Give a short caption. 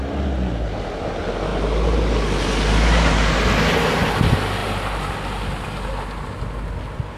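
A car driving over a snow- and slush-covered road, its tyres hissing through the slush over a low engine hum.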